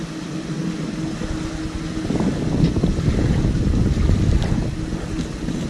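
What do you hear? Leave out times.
Boat's outboard motor idling steadily.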